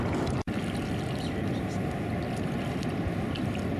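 Steady outdoor noise of wind and shallow water on a coral reef flat, dropping out for an instant about half a second in, with a few faint ticks.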